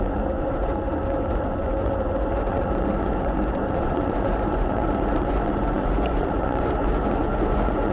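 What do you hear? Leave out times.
Steady engine and road noise heard on board a WW2-era military vehicle driving at an even speed on a wet road.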